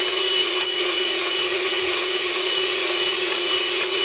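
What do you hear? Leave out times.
Electric hand mixer whipping heavy cream in a bowl.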